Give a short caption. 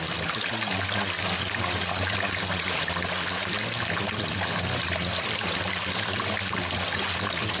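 Steady running-water sound, like a stream or trickle, with a low steady hum beneath it.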